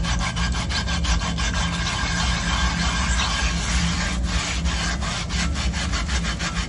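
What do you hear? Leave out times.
A sponge scrubs the inside of an unglazed clay pan with salt, in rapid back-and-forth rubbing strokes, scouring off stuck-on food residue.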